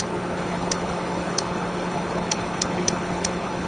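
Seven irregular typing clicks from an iPod touch's on-screen keyboard, one per letter as a word is typed, over a faint steady hum.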